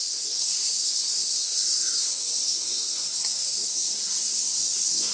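A steady, high-pitched chorus of cicadas, with faint murmuring voices underneath.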